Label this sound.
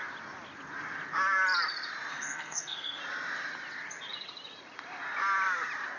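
bird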